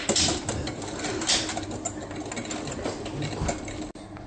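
Wire whisk beating double cream by hand in a bowl: quick rhythmic scraping and ticking strokes, strongest in the first second and a half and fading to faint room noise later.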